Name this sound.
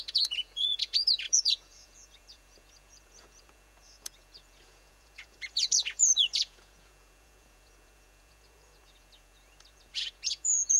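lark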